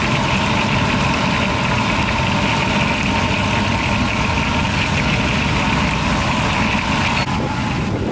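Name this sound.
engine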